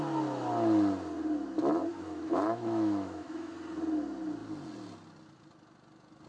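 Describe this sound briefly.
Car engine revving through a universal HKS-style muffler. The throttle is blipped again and again, so the exhaust note climbs and falls repeatedly.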